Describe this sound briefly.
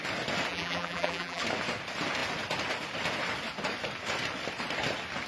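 Hailstorm: hail and heavy rain pelting down as a dense, steady clatter, heard from under a covered porch. It eases slightly.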